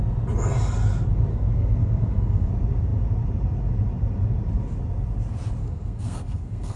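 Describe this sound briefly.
Steady low rumble of a car driving on a snow-covered road.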